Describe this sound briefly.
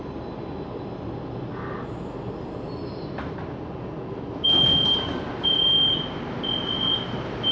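Steady running rumble inside a CSR Zhuzhou LRT car as it slows to a stop at a station.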